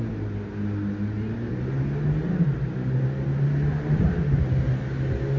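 Aircraft engines droning with a steady low hum, while gusty wind buffets the microphone.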